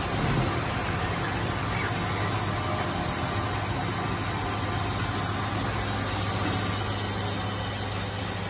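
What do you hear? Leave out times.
Hurco VTXU 5-axis CNC vertical machining center running a program, its spindle and end mill milling a metal part held in a vise. A steady high-pitched noise runs over a low hum.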